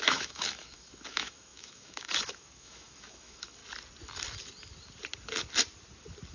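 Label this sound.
bamboo shoot husk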